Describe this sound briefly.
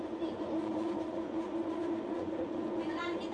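Bombardier Innovia Metro Mark I people-mover car running along an elevated guideway, heard from inside the car as steady rolling and running noise.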